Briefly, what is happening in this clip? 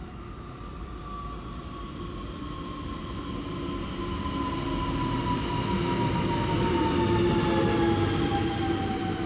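Newag Impuls (45WEa) electric multiple unit pulling in alongside the platform and braking. Its motor whine falls steadily in pitch as it slows.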